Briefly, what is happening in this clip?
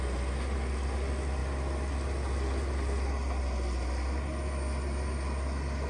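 Heavy diesel earthmoving machinery running steadily with a deep rumble.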